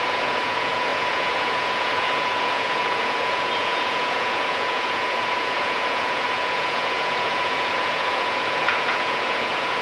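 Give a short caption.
3D holographic LED fan display spinning at speed.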